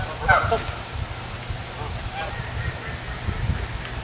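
Waterfowl honking: a loud cluster of calls about half a second in, then a few fainter calls around two and a half seconds in.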